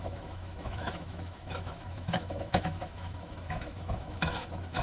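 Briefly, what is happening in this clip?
Metal spoon stirring and basting creamy sauce in a non-stick frying pan.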